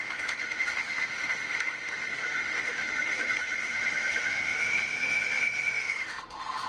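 Small bench metal lathe running with a steady high whine; near the end the whine drops out for a moment and a lower tone takes its place.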